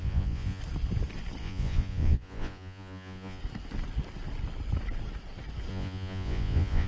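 Wind buffeting the microphone over the rumble and rattle of a mountain bike rolling fast downhill on a dirt and grass singletrack, with a sudden brief drop about two seconds in.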